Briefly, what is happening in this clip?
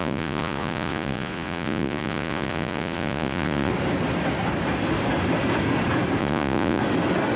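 A train's cars rolling steadily past at close range, their wheels running on the rails, loud throughout.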